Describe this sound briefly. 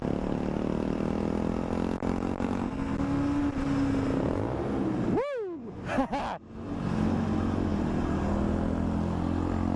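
Aprilia Tuono 125's single-cylinder four-stroke engine running steadily as the motorcycle is ridden.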